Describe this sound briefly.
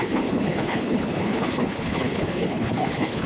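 State Railway of Thailand Express 51 passenger train running along the line, heard from an open carriage window: a steady rumble of wheels on rail with the clickety-clack of the rail joints.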